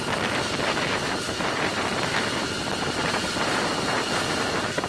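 Loud wind rushing over the microphone on the end platform of a moving GE diesel-electric locomotive, with the train's running noise beneath. The locomotive runs through a tunnel and out into the open.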